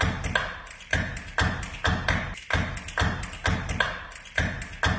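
A percussive rhythm of soft, evenly spaced hits, about two a second, each with a low thump beneath it.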